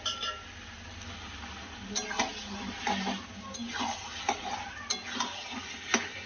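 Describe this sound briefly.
A steel spatula scraping and knocking against a metal kadai as raw mutton pieces are turned into fried masala, over a frying sizzle. The meat is just going into the pan for mutton kosha.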